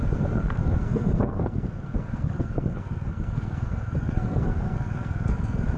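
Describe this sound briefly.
Motorcycle engine running steadily while riding along a dirt track, with a low rumble of road and wind noise.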